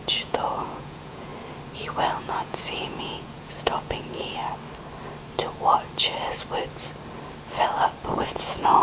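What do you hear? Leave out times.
Whispered reading of a poem: breathy, unvoiced speech in short phrases with brief pauses, over a faint steady low hum.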